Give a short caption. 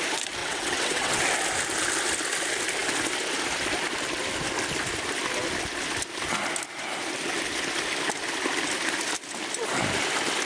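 Steady rush and splash of water at an opening in the ice, as a beaver caught in a conibear trap is handled in the water.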